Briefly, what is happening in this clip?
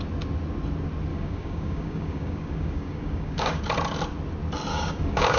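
Japanese handsaw cutting across a wooden guitar brace strip to notch it, in separate rasping strokes.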